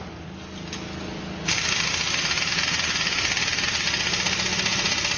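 Impact wrench hammering on the variator nut of a GY6 scooter engine, starting a little under two seconds in and running for about four seconds.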